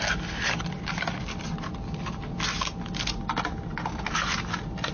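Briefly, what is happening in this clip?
Wrapper of a pack of baseball cards crinkling and tearing as it is opened, with cards shuffled in the hand: a string of short, irregular crackles and rustles.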